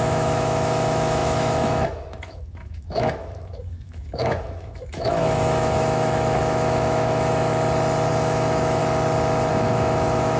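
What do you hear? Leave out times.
Electric pressure washer running, its motor and pump making a steady whine under the hiss of spraying water.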